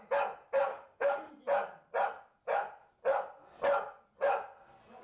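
Pit bull barking repeatedly in a steady rhythm, about two sharp barks a second.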